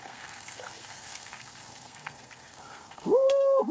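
Hot oil sizzling steadily as chicken wings deep-fry. Near the end come two loud held hooting tones, the second a little lower than the first, each gliding up at its start and down at its end.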